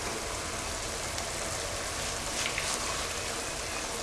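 Chicken strips and vegetables simmering in white cooking wine in a deep pan on a gas burner: a steady, soft sizzling hiss.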